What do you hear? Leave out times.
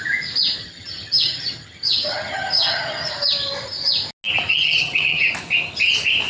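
Birds chirping: repeated short falling chirps over a steady high buzz.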